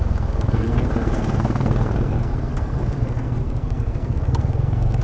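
Yamaha Aerox 155 scooter on the move, its single-cylinder engine running steadily under a heavy, even low rumble.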